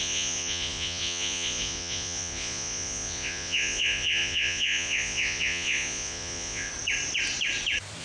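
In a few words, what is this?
birds and insects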